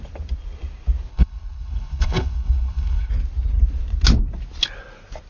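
Hand PEX pipe cutter being squeezed shut on half-inch PEX water pipe until it snips through, heard as handling rumble and a few sharp clicks and snaps. The loudest snap comes about four seconds in.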